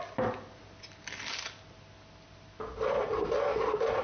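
Chef's knife chopping a shallot on a wooden cutting board. After a knock and a short scrape, a fast run of chopping strokes starts about three seconds in.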